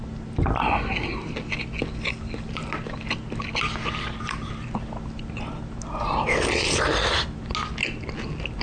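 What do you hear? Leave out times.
Close-miked chewing of gukbap: beef, rice and broth eaten by spoon, with moist mouth clicks.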